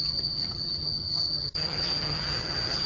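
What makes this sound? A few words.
insects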